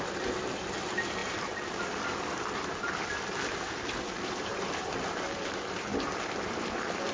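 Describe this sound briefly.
Sauce-coated mushrooms sizzling and bubbling in a hot wok as they are stirred with a silicone spatula, the starch-thickened sauce simmering. There are a few light knocks of the spatula against the pan.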